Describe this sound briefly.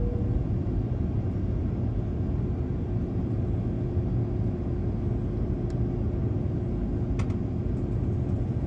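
Cabin noise of an Airbus A330-203 descending toward landing: a steady low rumble of airflow and its General Electric CF6 turbofan engines, heard from a window seat beside the wing.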